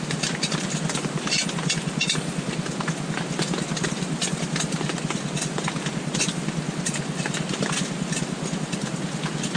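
Irregular light taps of rain on the tent, with a few louder metallic clicks about one to two seconds in as a backpack stove is screwed onto its gas canister.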